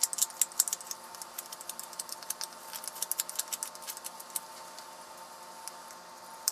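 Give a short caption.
A carving knife whittling a wooden spoon by hand: quick runs of small, dry clicking cuts as the blade shaves off chips.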